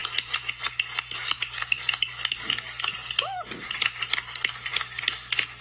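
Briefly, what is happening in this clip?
A room of people applauding: many irregular hand claps.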